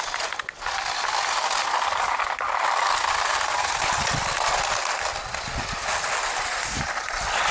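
Remote-control toy cars running, a steady whir from their small electric motors with scattered clicks and knocks throughout, one sharper knock about halfway through.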